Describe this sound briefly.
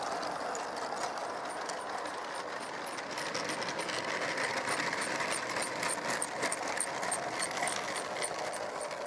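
Large-scale garden model trains running on outdoor track: wheels rattling on the rails with a rapid, regular clicking.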